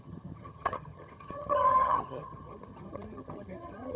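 A softball bat striking the pitched ball with a single sharp crack a little under a second in. About a second later comes a loud, high yell from a person, the loudest sound here, over distant talk.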